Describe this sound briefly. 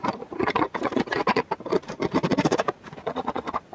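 Softened rust being scraped off a wet antique iron padlock, with irregular scratching strokes and sharp clicks of tool on metal. The rust, loosened by a long electrolysis bath, comes off easily.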